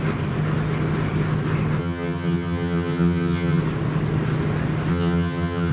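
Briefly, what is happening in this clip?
Conté crayon scratching and rubbing against the paper in soft strokes, over a steady low hum.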